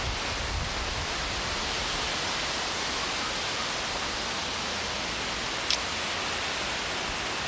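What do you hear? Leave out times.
Strong wind rushing steadily through trees.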